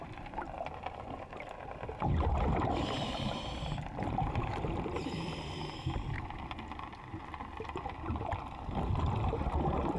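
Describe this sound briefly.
A diver breathing underwater through a regulator fed by a surface air compressor hose.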